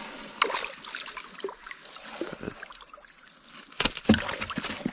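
Scattered light knocks and clicks of fishing gear being handled, with a cluster of louder thumps about four seconds in.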